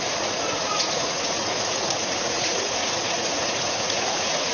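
Chicken, onion, olive and mushroom filling sizzling in a frying pan: a steady hiss with a few small pops.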